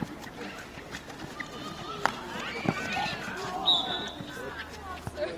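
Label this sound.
hockey match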